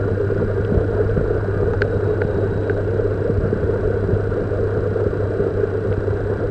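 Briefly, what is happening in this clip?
Steady electric hum and rumble of a water pump, heard through an underwater camera.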